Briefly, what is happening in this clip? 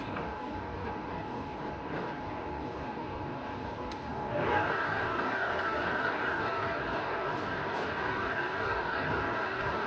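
Ajax gap bed centre lathe running.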